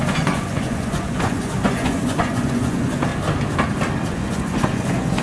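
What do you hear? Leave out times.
Train running past, its wheels clicking rhythmically over rail joints under a steady rumble.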